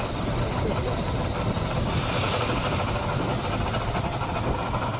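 Small fishing boat's outboard motor running steadily, with wind and water noise over it.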